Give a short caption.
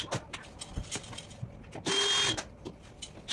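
Cordless drill-driver backing screws out of a wooden shipping crate, whining in about nine short bursts with pauses between them.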